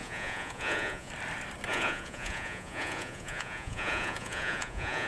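A cyclist breathing hard and rhythmically, about two breaths a second, from the exertion of pedalling up a steep climb, with a few faint sharp clicks.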